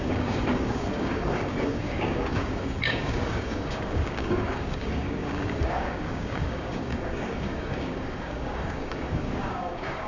W 35th St, New York, NY, USA - Wooden Escalators from the 1920s and 1930s.
Sound of the wooden escalators at Macy's dating from the 1920s and 1930s.
The New York Times describes the sound as "Bu-da-bumbum, bu-da-bumbum, bu-da-bumbum."
Also, listen to the recording made by david.j.pitt :